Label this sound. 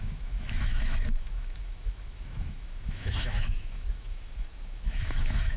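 water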